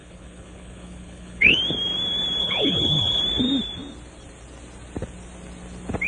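A loud, shrill two-fingered whistle: the note shoots up and holds steady for about two and a half seconds. A second whistle of the same shape begins about four seconds later, near the end.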